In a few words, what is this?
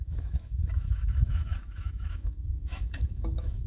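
knocking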